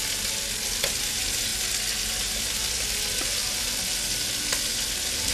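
Shrimp, onion and carrot frying in hot oil in a pan: a steady sizzle, with a few light clicks.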